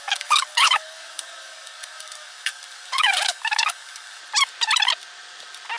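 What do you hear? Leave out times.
A new spark plug is being screwed into a Yamaha DT200R's cylinder head with a plug wrench, making squeaky metal-on-metal squeals in short, irregular bursts with a few clicks.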